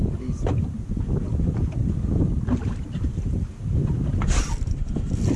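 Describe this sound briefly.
Wind buffeting the microphone on a boat on open water.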